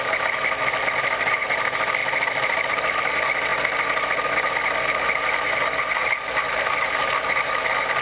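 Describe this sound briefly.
A 66/80cc Chinese two-stroke bicycle engine kit running steadily while the bicycle rides along, with an even, unbroken drone.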